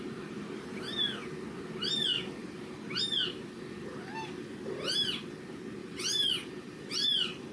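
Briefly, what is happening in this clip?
A very young kitten's high-pitched squeaks, played back through computer speakers.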